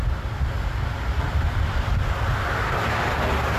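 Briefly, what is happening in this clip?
A vehicle passing on the road.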